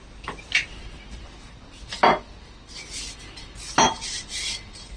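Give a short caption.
Pastry being rolled out with a wooden rolling pin on a silicone mat: soft rolling and rubbing, with a handful of sharp knocks and clinks against the worktop.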